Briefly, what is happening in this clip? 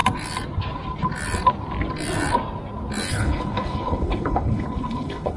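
Water splashing and sloshing in a few short bursts beside a kayak.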